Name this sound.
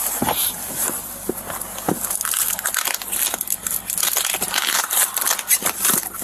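rummaging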